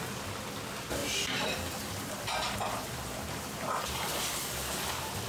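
Sauce sizzling in a wok over a gas flame as a metal ladle turns glazed braised pork, with a few sharp scrapes and clinks of the ladle against the wok, the loudest a little under one and a half seconds in.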